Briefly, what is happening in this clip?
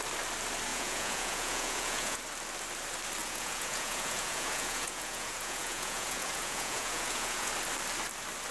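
Steady rain falling, an even hiss of drops that hardly changes.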